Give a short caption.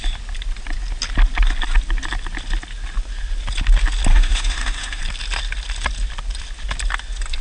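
Scrambling over broken rock: irregular clicks and knocks of boots and aluminium trekking-pole tips on stone, over a low rumble of wind buffeting the microphone.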